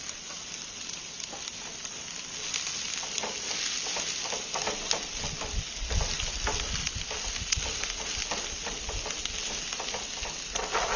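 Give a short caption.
Chopped onion and peppers sizzling in a frying pan on a portable camping gas stove, the steady hiss starting as the vegetables are tipped in. A wooden spatula knocks and scrapes against the pan as they are stirred.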